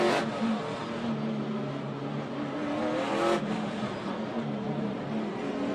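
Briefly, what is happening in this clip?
V8 engine of a NASCAR Cup stock car, heard on board, under race load.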